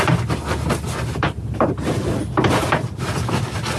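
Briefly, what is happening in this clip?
Throw cushions being handled and set down on a bed: faint fabric rustles and soft dull pats, scattered irregularly.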